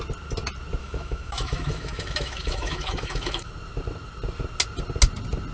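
Water poured into a small pot for about two seconds, then two sharp clicks as a camp stove is lit for coffee.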